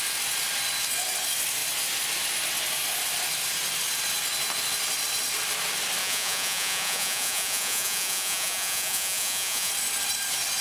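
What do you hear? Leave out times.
Large band saw resawing wide walnut planks, the blade cutting steadily through the wood with a continuous hissing noise and no breaks.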